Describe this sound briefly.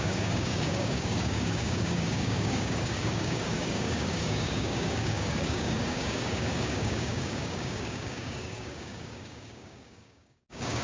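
Heavy monsoon rain pouring down on a waterlogged street, a steady rushing hiss.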